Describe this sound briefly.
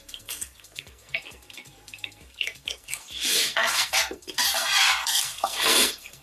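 Wooden spoon and wooden chopsticks stirring and lifting sticky, saucy instant noodles in a black frying pan.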